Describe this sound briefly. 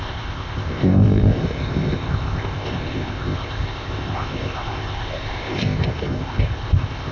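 Riding noise from a bicycle-mounted action camera: tyre rumble on asphalt and wind on the microphone, with irregular low surges and bumps.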